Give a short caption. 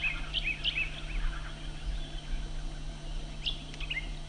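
Small birds chirping and calling in short, quick notes, in bunches, over a steady low hum.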